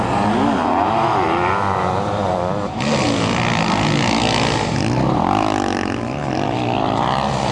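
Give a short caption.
Sidecar motocross outfits' engines racing at high revs, several at once, their pitch rising and falling constantly as they accelerate and shift around the dirt track.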